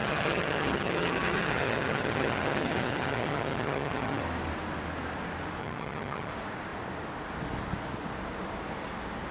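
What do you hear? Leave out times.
City street traffic: a steady background of cars.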